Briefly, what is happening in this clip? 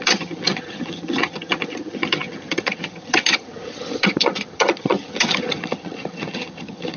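Scattered sharp clicks and taps of a Phillips screwdriver working the screws that hold a factory car stereo in the dash, at irregular intervals.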